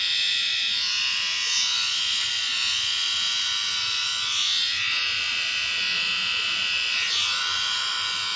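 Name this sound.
hair trimmer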